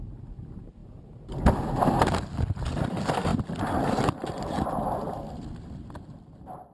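Low wind rumble on the gondola camera's microphone, then about one and a half seconds in a loud jolt as the Sunrise II balloon gondola touches down on the tundra. A few seconds of knocking and scraping follow as it settles and drags, fading before the sound cuts off abruptly near the end.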